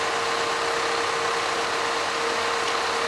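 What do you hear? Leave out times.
A truck's diesel engine running steadily while its loader crane works, with a steady whine over the engine noise.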